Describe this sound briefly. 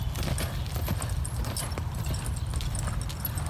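Hoofbeats of a horse cantering on a soft dirt arena, over a steady low rumble.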